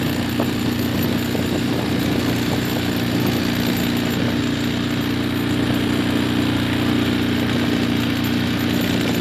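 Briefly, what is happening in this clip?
Small fishing boat's outboard motor running at a steady pitch while the boat is under way, over a constant hiss of wind and water.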